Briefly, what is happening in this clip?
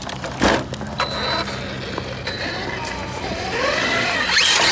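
Large Arrma electric RC truck driving hard: its brushless motor whines, the pitch rising and falling with the throttle. Several short, loud bursts of noise are heard along the way, from the tyres and the hits on the ground.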